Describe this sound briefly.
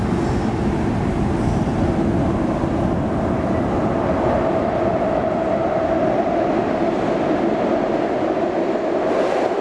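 SEPTA Market-Frankford Line subway train of Adtranz M-4 cars running through an underground station without stopping.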